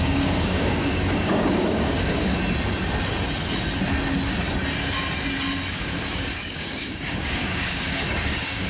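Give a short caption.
Loaded freight cars of a slow-moving manifest train rolling past: a steady, loud rumble of steel wheels on rail, with faint high-pitched wheel squeal.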